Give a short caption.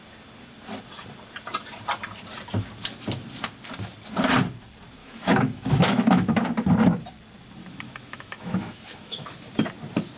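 A horse nosing and licking at a rubber feed bucket and a wooden feed box while cleaning up bran mash, with scattered knocks, scrapes and rustles.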